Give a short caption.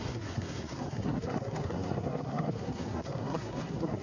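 Steady, rough rumble of wind on the phone's microphone, rising and easing in slow gusts.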